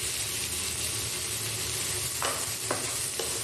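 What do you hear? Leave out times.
Chopped onion sizzling as it fries in hot oil in a nonstick wok, with a spatula stirring and scraping it and clicking against the pan now and then.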